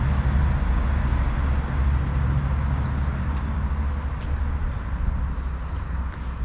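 Motor vehicle engine running steadily, a loud low rumble.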